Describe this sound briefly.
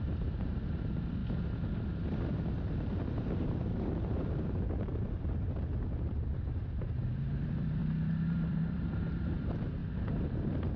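ATV engine running while riding.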